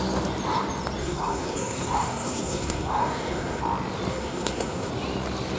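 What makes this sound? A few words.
animal call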